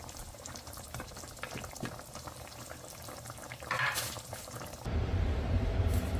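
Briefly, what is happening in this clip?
Pot of steaming snapper simmering faintly.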